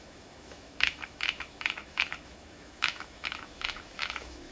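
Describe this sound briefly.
Mechanical keyboard with lubed KTT Kang White v2 linear switches, a Poron plate foam and switch pads, being typed on in bursts of rapid keystrokes.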